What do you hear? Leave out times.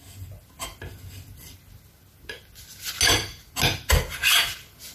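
Air rifle shroud sliding over the barrel.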